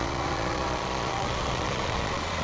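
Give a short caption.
BMW GS motorcycle's twin-cylinder engine running at road speed, its pitch rising and falling a few times with throttle and gear changes, under a steady rush of wind noise on the bike-mounted microphone.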